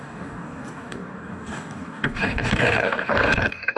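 A steady rushing background, then about two seconds in a loud burst of crunching and cracking that lasts about a second and a half.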